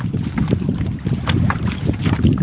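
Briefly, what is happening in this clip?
Wind buffeting the microphone over water washing against an outrigger boat's hull, with frequent small clicks and rustles as a wet fishing net is hauled in over the side.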